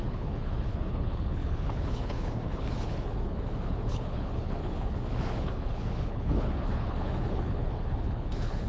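Steady low outdoor rumble with wind on the microphone, over which a heavy flatbed tarp is dragged and folded on the trailer deck: a few soft rustles and a dull thump about six seconds in as the tarp is dropped.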